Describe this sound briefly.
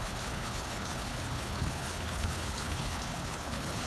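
Steady rain falling on wet paving stones and puddles: an even hiss full of small drop splashes and ticks.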